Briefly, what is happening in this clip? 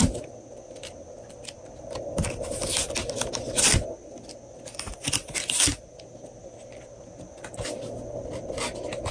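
Thin clear plastic being handled and peeled by hand, crinkling and crackling.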